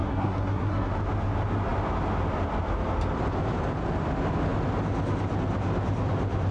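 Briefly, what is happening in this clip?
Chevy Astro van cruising at highway speed, heard from the bare rear cargo area: steady road and driveline noise with a strong low drone that drops out briefly a few times. The owner blames the drone on a failing rear differential that has shed metal shards into its oil.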